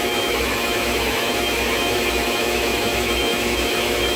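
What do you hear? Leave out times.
Electric stand mixer running steadily, its motor whirring with a constant whine as the beaters churn cream cheese and canned pumpkin into a spread.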